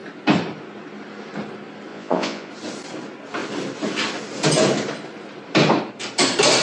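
Wall oven door opening and a metal baking pan being lifted off the oven rack: a string of short clunks and scrapes, the loudest in the last two or three seconds.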